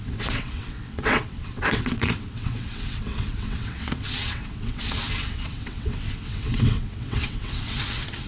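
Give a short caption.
Pencil drawing on paper, scratching in short strokes.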